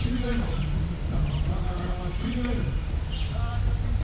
Tusimpe All Souls, Binga, Zimbabwe - soldiers passing… again...
…soldiers passing by Tusimpe Mission in early morning…
6 November